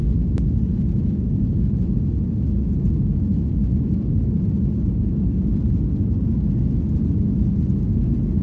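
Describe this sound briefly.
Airliner's jet engines heard from inside the cabin while the plane is on the ground, as a steady low rumble.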